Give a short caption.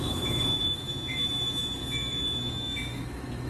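A train approaching and rolling through.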